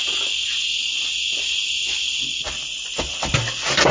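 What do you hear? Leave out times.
Insects chirring steadily.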